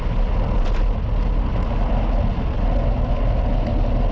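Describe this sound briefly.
Wind rumbling on the microphone of a moving bicycle, with its tyres rolling over a gravel path.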